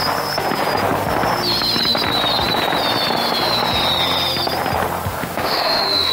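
Casanova firework cake firing, heard faintly off an old videotape: dense crackling, with several long whistles that overlap and slowly fall in pitch. A steady low tape hum sits underneath.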